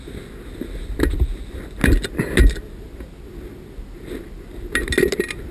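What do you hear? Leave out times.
Rustling of tall dry grass and brush against clothing and gear, with scattered sharp clicks and knocks from handling a plastic airsoft replica and its fittings.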